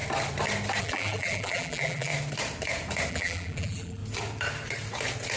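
A spoon beating ghee and brown sugar in a glass mixing bowl, clinking against the glass about three to four times a second, then slowing to a few scattered clinks over the last couple of seconds.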